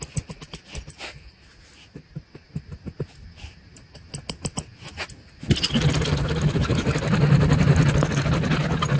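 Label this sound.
carpet tools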